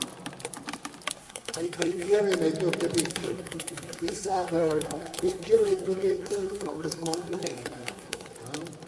M.Lampis: Voice and Rain